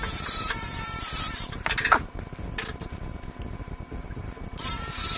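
Mini rotary tool with a sanding drum grinding a hardened superglue-and-baking-soda patch on an action camera's plastic housing: a steady motor whine under a rasping hiss in short strokes. The sanding stops about one and a half seconds in, and the whine and hiss come back near the end.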